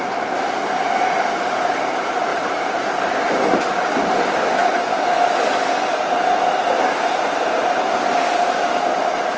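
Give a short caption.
Toyo Rapid Railway 2000 series electric train running through a subway tunnel, heard from inside the lead car: a continuous rumble of wheels on rail with a steady tone.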